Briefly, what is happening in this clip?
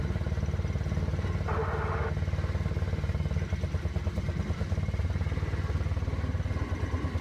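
Southern Railway M9 speeder (rail motorcar) running steadily down the track, its small engine running evenly under a light clatter of the wheels on the rails.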